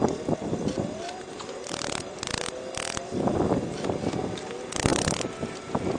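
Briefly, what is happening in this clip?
Short crackling bursts of an arc-welding arc as tack welds are struck on a steel tubing corner joint.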